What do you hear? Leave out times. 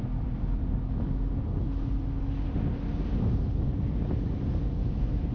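Small boat's outboard motor running steadily under way.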